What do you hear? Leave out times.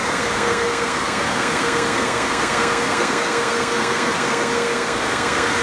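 Bank of AVW car wash dryer blowers running at full blast, a loud steady rush of air with a constant whine running through it.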